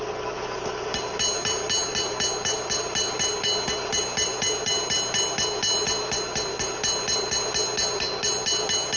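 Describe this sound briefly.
Blacksmith's round-peen hammer striking hot spring steel on an anvil to draw out a knife edge.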